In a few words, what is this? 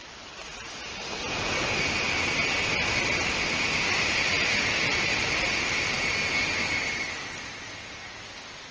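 high-speed train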